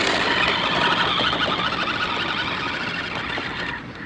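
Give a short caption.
Radio-controlled toy car's electric motor running and its wheels rolling over dirt and grass.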